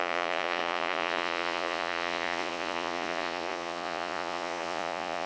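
Helicopter flying low, its rotor beating rapidly over a steady engine hum, fading gradually as it moves away.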